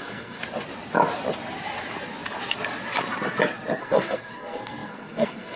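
Six-day-old piglets giving short grunts: one loud grunt about a second in, then a run of quick grunts.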